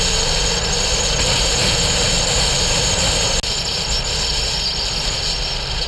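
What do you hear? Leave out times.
Car driving at speed on a paved highway.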